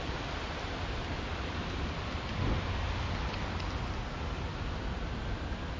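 Heavy rain pouring steadily onto a city street, a dense continuous hiss.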